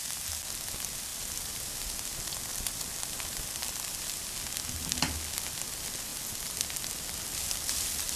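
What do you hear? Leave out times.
Food sizzling as it fries in a pan, a steady hiss with a few light knocks of a utensil against the pan.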